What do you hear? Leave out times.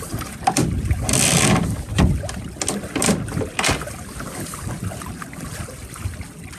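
Water slapping against a boat's hull on a choppy lake.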